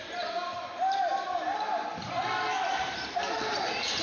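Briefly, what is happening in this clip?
Basketball game in a gym: a basketball bouncing on the hardwood court under a steady background of crowd and player voices, echoing in the hall.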